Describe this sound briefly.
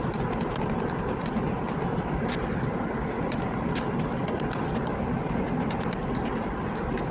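A small screwdriver turning the screws on the underside of a plastic laptop case: irregular light clicks and ticks as the bit works the screws and the case is handled, over a steady low hiss.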